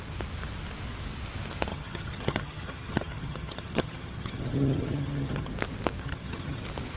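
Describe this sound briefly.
Heavy rain falling steadily.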